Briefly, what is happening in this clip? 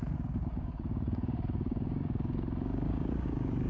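Enduro dirt bike engine running under load, heard from on board the bike, its pitch rising and falling as the throttle is worked.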